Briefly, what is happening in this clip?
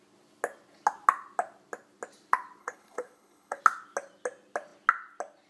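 A toddler sucking and smacking at a sippy cup's spout.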